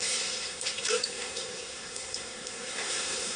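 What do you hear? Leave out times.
A glass bottle of spirits being opened by hand.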